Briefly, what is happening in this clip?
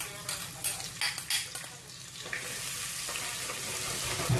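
A metal spoon clicking and scraping against a ceramic bowl and an aluminium pot as chopped garlic goes into hot oil.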